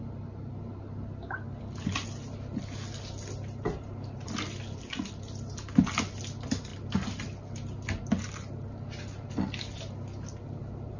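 A hand squishing and rubbing raw chicken breasts coated in olive oil and spices on a plate, making irregular wet squelches that start about one and a half seconds in. A faint steady low hum runs underneath.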